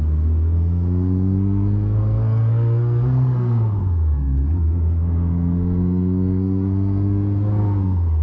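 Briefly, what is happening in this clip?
Turbocharged Honda Brio's swapped engine accelerating hard through the gears. The revs climb steadily and fall sharply at each of three upshifts, with a thin high whistle rising along with the revs.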